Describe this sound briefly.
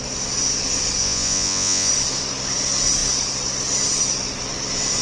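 TIG welding arc on a pipe joint.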